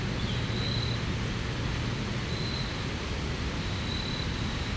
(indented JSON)
{
  "title": "Al Foster Trail, Eureka, Missouri, USA - Al Foster Southern Terminus",
  "date": "2020-10-31 16:48:00",
  "description": "Wind rustling through dry fall foliage on the bank of the Meramec River at the current southern terminus of the Al Foster Trail near Rebel Bend – a large crescent shaped curve in the river. During the Civil War this area was said to provide the best route for secessionists to travel back and forth from St. Louis to the south.",
  "latitude": "38.54",
  "longitude": "-90.63",
  "altitude": "134",
  "timezone": "America/Chicago"
}